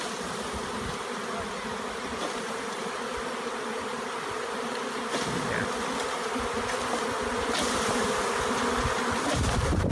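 A swarm of honeybees buzzing in flight: a dense, steady hum of many bees that grows a little louder toward the end, with a few faint clicks.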